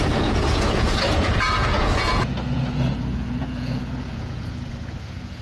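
Loud, noisy heavy-vehicle sound that cuts off abruptly about two and a half seconds in, giving way to a quieter low rumble that fades.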